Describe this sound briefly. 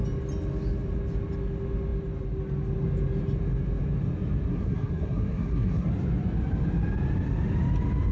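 Airbus A321-231's twin IAE V2500 turbofan engines spooling up to takeoff thrust, heard from inside the cabin.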